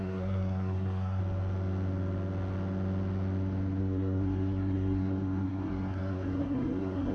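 Miniplane Top 80 paramotor's single-cylinder two-stroke engine and propeller running steadily in flight, its pitch dipping slightly near the end.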